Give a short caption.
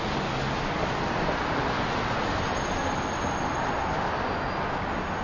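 Steady city street traffic: an even rush of passing vehicles with no single event standing out.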